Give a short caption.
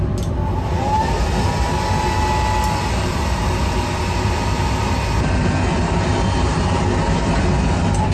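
Water running and spraying in a sleeper train's compact shower room, over the low rumble of the moving train.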